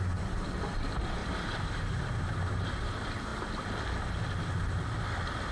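Fishing boat's engine idling with a steady low rumble, over wind and water noise. A single knock comes about a second in.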